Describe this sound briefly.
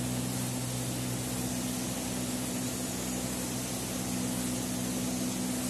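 Compressed-air paint spray gun hissing steadily, over a steady low machinery hum.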